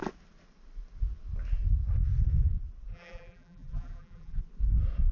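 A person breathing hard from exertion in several heavy, uneven breaths, over low rumbling on the microphone.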